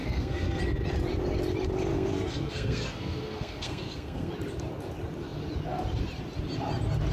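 Outdoor ambience: scattered bird chirps over a low, steady rumble.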